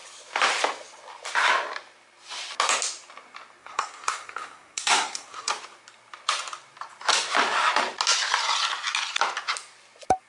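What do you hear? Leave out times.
Hard clear plastic packaging being handled and opened.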